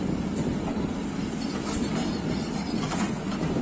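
Yuchai YC230 crawler excavator's diesel engine running steadily as it digs, with a few short knocks about two and three seconds in.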